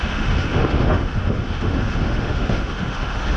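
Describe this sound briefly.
ARO 4x4's engine running as the vehicle drives, a steady hum.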